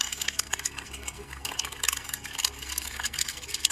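Metal spoon stirring a thick paste in a glass bowl: quick, irregular light clicks and scrapes of the spoon against the glass.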